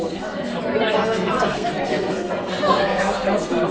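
Many people talking at once in groups around tables: a steady hubbub of overlapping conversations in a large room.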